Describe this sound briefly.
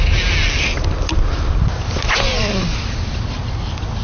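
Wind rumbling on the microphone.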